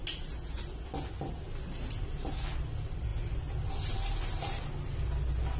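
A hand mixing sliced onions with gram flour and rice flour in a steel bowl, rustling and squishing. There are a few light clicks in the first couple of seconds and a louder rustle about four seconds in.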